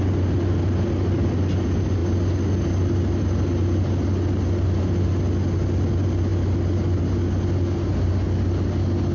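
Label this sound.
aircraft engine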